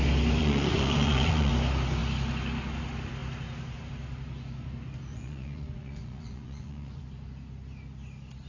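A motor vehicle's engine with a low rumble, loud for about two seconds and then fading steadily as it draws away.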